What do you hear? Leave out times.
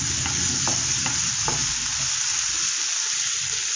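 Chopped onions sizzling in hot oil in a kadai, stirred with a wooden spatula that scrapes and taps against the pan now and then. The onions are starting to soften.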